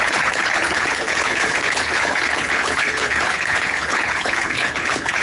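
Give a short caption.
Audience applauding: many people clapping together, starting at once and keeping up steadily.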